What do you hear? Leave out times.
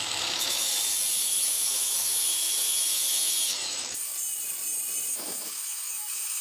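Angle grinder with an abrasive disc grinding down and smoothing a TIG weld bead on cast aluminium.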